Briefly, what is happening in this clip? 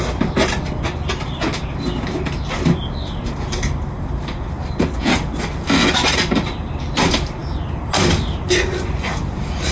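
Scattered rustles, clicks and knocks from handling a balloon and its cardboard glider on a string launcher.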